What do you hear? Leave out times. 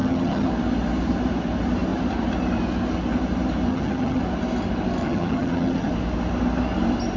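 Diesel engines of backhoe loaders running steadily under load while they dig earth and load it into a dump truck, a constant engine note with no breaks.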